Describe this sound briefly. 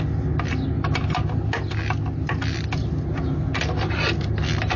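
Ratchet and socket clicking irregularly as bolts are run in a thread at a time, drawing a seal-installer plate onto the crankshaft to press in the rear crankshaft seal. A steady low hum runs underneath.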